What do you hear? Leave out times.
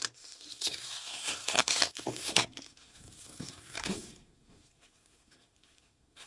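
Hand sanding of a serrated metal guillotine blade with a sanding block and sandpaper.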